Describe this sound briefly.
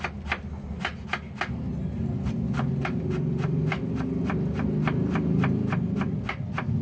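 A large knife rapidly chopping spring onions on a wooden cutting board.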